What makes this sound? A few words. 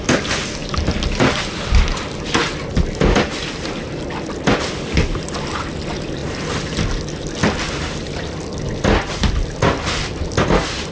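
garden hose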